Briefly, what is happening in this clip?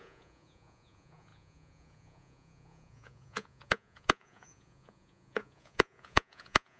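Hammer striking a wooden door frame.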